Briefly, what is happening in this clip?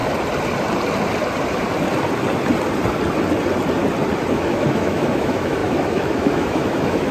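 A mountain stream rushing and splashing over boulders, a steady water noise.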